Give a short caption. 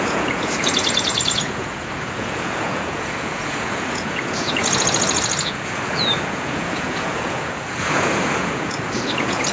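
Male marsh wren singing.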